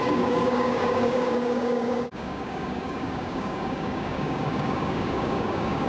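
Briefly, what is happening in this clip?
Trains passing close along a station platform, with the steady running noise of wheels on rails.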